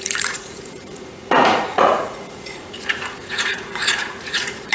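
Water poured briefly from a jug into thick flour-and-cornflour batter, then two sharp knocks, then a metal spoon stirring the batter in a glass bowl, clinking and scraping against the glass in quick irregular strokes.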